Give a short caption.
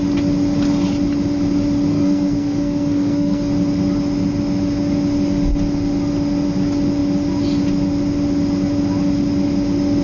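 Steady cabin drone inside a Boeing 767-300ER on the ground after landing: a constant low hum with a higher overtone.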